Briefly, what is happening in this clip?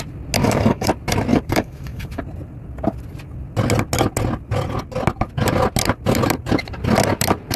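Hand carving gouge cutting into a turned hardwood piece: a rapid, irregular series of short scraping cuts as chips are pared from the carved leaves, over a steady low hum.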